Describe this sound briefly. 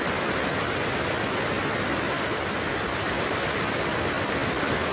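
A steady rushing hiss like a stream or rain.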